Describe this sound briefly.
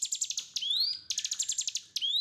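Ciblek gunung, a prinia, calling over and over.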